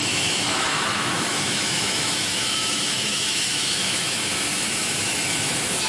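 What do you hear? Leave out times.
Stainless-steel strawberry washing machine running: a steady rush of water churned by its bubble generator and sprayed from rows of nozzles, with the machine's even drone underneath.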